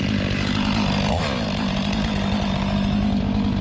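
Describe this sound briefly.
Stihl MS 500i two-stroke chainsaw with a 32-inch bar felling an oak trunk.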